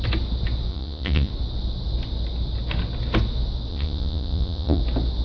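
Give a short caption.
Keys being typed on an eMachines computer keyboard: about a dozen irregular clicks, some in quick pairs, over a steady high hiss.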